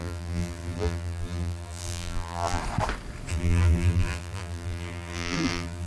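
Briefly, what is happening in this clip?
Handling noise from a walimex WT 501 boom stand being set up: a few scattered sharp clicks and knocks from its tubes and clamps, with softer rubbing and rustling between them.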